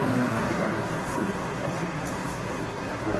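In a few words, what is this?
background noise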